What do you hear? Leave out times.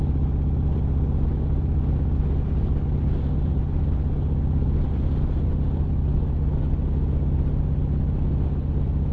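Harley-Davidson Street Glide's V-twin engine running at a steady cruise, a deep even rumble heard from the rider's seat.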